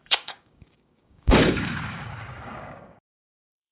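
Two short clicks, then a single sudden loud bang that dies away over about a second and a half and cuts off abruptly into silence.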